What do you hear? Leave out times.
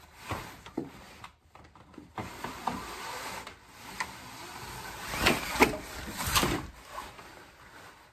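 Irregular rustling, bumps and scrapes of things being handled close to the microphone, with several louder knocks spread through.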